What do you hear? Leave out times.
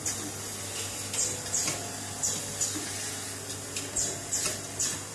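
Automatic double-spindle nut tapping machine running.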